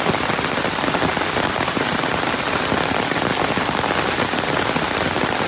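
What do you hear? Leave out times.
Steady rain falling: a dense, even patter of countless drops that holds without a break.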